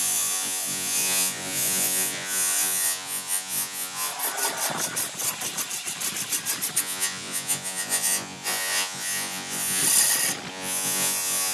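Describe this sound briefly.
Wood lathe turning a grapefruit-wood vase while a hand-held turning tool cuts the spinning wood, a hissing scrape of shavings coming off in passes that rise and fall in level.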